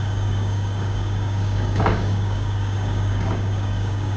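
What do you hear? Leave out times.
Bakery oven running with a steady low hum, with a few sharp knocks now and then.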